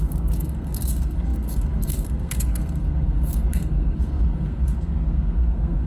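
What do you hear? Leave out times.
Metal jewelry (chains, charms and clasps) jangling and clinking as it is rummaged through by hand.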